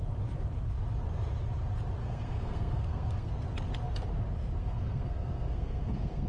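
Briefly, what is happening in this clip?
Steady low rumble of wind buffeting the microphone and tyre noise from a bicycle being ridden, with a few sharp clicks scattered through it.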